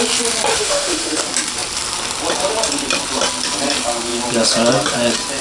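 Takoyaki batter sizzling in the wells of an electric takoyaki pan, with scattered clicks and scrapes of metal skewers against the pan as the balls are turned.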